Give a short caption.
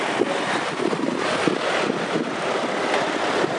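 Street traffic: cars driving slowly past one after another, giving a steady road noise.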